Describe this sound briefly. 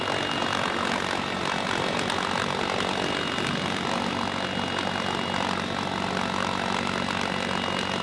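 Steady, loud cabin noise of a three-engine CH-53E Super Stallion helicopter: turbine and transmission whine over the rotor's drone.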